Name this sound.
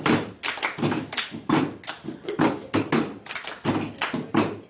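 clapping and singing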